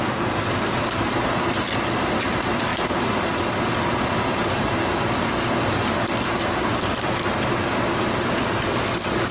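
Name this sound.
aluminium foil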